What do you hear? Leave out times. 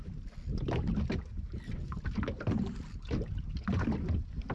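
Water slopping and slapping irregularly against the hull of a small wooden boat on a choppy sea, with low rumbling and knocks throughout.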